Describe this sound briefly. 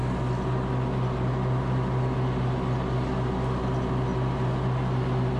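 Stand-on commercial mower's engine running steadily at a constant speed, heard close up from the operator's platform.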